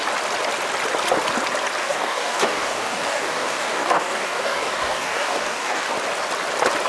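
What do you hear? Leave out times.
Shallow rocky stream rushing steadily over stones, with a few sharp knocks now and then.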